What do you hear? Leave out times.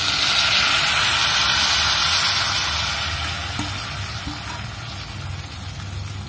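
Chopped onion, capsicum and tomato with spices sizzling in a hot stainless steel pot, stirred with a wooden spatula.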